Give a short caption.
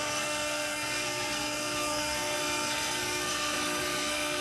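Hydraulic clothing baler's motor and pump running with a steady machine hum.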